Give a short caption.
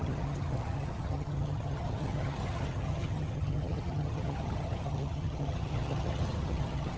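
Wind rumbling steadily on the microphone over open water, with waves washing around a small fishing boat.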